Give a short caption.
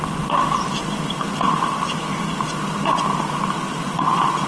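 Tennis rally on a hard court.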